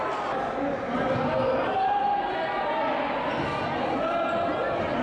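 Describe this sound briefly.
Live gym sound of a high school basketball game: a basketball bouncing on the hardwood court amid the shouting voices of players and spectators in a large gymnasium.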